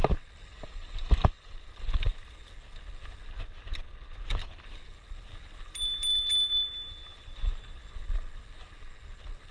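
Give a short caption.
Mountain bike rolling down a rough dirt singletrack, the bike clattering and knocking over bumps, with wind rumbling on the microphone.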